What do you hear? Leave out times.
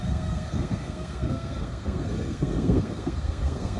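Kubota M6040SU tractor's diesel engine running steadily under load while its rear rotary tiller churns wet paddy mud, with a faint whine above the engine that wavers in pitch.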